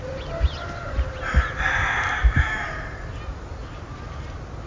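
A rooster crowing once, about two seconds in, with a few soft low thumps around it.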